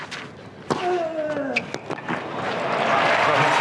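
Tennis balls struck with rackets in a rally on a clay court, a few sharp hits in the first two seconds with crowd voices reacting. From about three seconds in, applause and cheering swell as the rally ends on the winning point.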